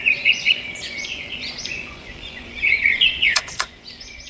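Birds chirping in quick, short, high notes, with two sharp clicks about three and a half seconds in.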